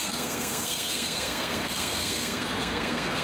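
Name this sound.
freight train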